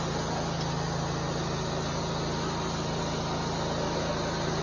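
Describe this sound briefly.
An engine running steadily at idle, a constant low drone.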